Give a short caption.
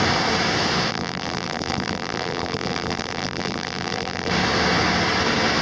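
Dornier 228's twin Garrett turboprop engines idling steadily on the ground, a constant turbine whine with a high steady tone over the propeller noise.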